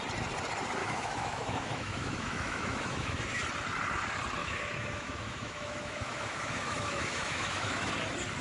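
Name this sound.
tractor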